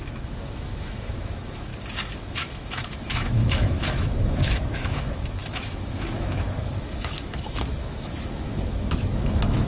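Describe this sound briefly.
Storm wind gusting against a motorhome.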